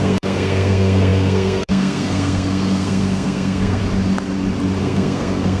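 A steady, low engine hum runs throughout. It cuts out abruptly twice, very briefly, in the first two seconds.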